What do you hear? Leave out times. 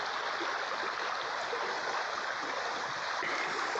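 Shallow river running over a stony riffle: a steady rush of flowing water.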